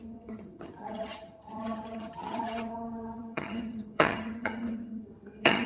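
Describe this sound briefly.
Eyeglass lens and frame being handled by hand, with a few sharp clicks and clinks of hard plastic or glass.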